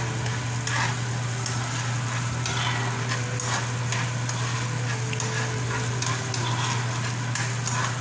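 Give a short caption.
Sugar caramel bubbling and sizzling in a nonstick frying pan over a gas flame while a metal spoon stirs it, scraping and clicking against the pan, over a steady low hum.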